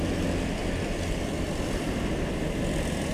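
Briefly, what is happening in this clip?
Motorstar Easyride 150N scooter's 150cc engine running steadily under load on an uphill climb, mixed with wind rushing over the camera microphone. The engine does not sound strained; in the rider's words, you won't hear it sounding angry.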